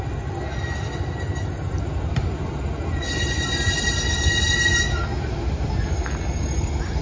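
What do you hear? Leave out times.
JR 211-series electric commuter train running in along the platform track, its low rumble of wheels and motors growing steadily louder as it draws near.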